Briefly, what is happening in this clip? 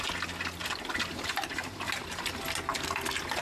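Pigs crunching acorns and hickory nuts as they root through them on the dirt: a dense, irregular run of sharp cracks and clicks.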